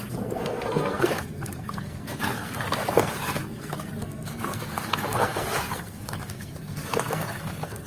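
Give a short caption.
Hands crumbling and squeezing soaked sandy lumps over a tub of water: gritty crunching in irregular bursts, with grains and pieces splashing and trickling into the water.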